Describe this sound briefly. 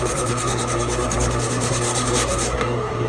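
Colored pencil scratching faintly across paper in repeated shading strokes, over a low steady hum.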